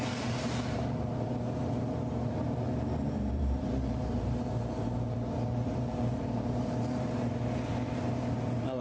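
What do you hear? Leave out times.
Automatic churros-forming machine running.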